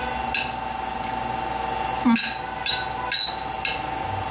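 Knife and fork clinking and scraping on a plate as a pork chop is cut: a handful of sharp clicks, most of them in the second half, over a steady high hiss.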